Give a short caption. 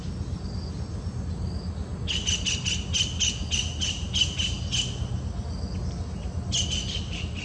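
Wild birds calling.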